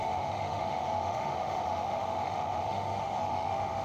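Kasumi KA2150 induction-motor high-pressure washer switched on and running steadily, a loud even motor-and-pump hum with a strong low drone.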